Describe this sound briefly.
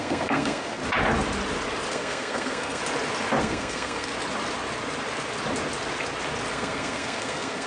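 Hammering on wood: a few scattered knocks.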